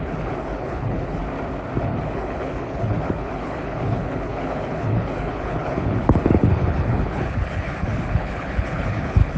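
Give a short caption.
Heavy thunderstorm rain and gusty wind.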